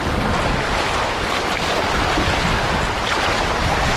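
Fast, high river water rushing and splashing around a canoe running a rapid, with wind buffeting the microphone as a low rumble.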